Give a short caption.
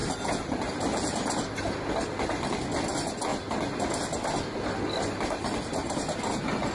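Pakistan Railways passenger coaches rolling past at close range, their wheels clattering steadily over the rail joints.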